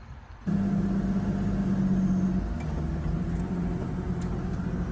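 Pagani Huayra's twin-turbo AMG V12 running with its loud exhaust, heard from inside the cabin. It cuts in abruptly under a second in, runs at a higher, steady pitch for about two seconds, then settles to a lower idle.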